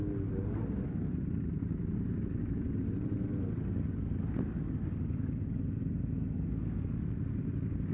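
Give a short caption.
Superbike engines running at low speed in city traffic: a deep, steady rumble whose pitch rises and falls as the throttles are worked, with a few sharp clicks.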